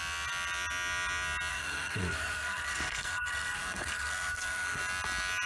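MANSCAPED Lawn Mower 3.0 electric body trimmer switching on and running unloaded with a steady buzz, with a couple of small handling clicks about halfway through.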